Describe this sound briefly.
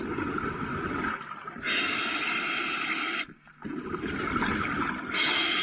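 A diver breathing underwater through a compressor-fed hookah regulator.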